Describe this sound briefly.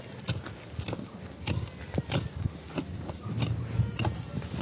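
Long-handled digging tool striking hard, stony dry earth in a hole.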